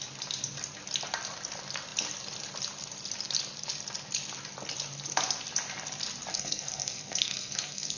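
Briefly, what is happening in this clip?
Battered mussels deep-frying in hot oil in an enamel pan: a steady sizzle with frequent small crackles and pops.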